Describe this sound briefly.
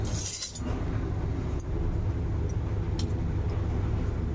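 A steady low rumble with a few light clinks of a steel spoon against a steel bowl as the khichdi is stirred and scooped.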